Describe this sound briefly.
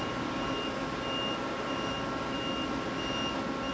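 Ship's crane machinery running with a steady humming drone while lowering a heavy load, and a high-pitched warning beeper sounding over and over at an even pace.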